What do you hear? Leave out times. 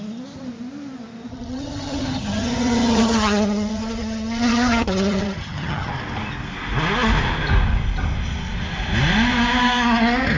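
Rally car engines revving hard, their pitch climbing and dropping again and again through the gear changes as the cars pass at speed.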